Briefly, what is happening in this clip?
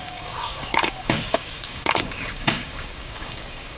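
A splash as a hooked fish is yanked out of the pond on a bamboo rod's line.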